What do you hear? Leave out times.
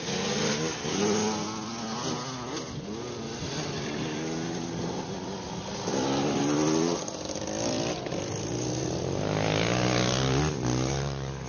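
Several dirt bike engines revving hard as the bikes pass one after another through a corner, each engine note rising and falling as it accelerates, with the loudness swelling and fading as each bike goes by.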